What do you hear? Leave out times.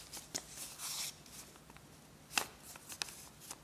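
A square of origami paper being folded and creased by hand.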